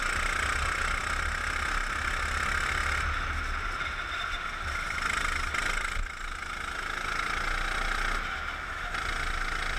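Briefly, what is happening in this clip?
Go-kart engine running hard at racing speed, heard from on board the kart with low wind rumble on the microphone.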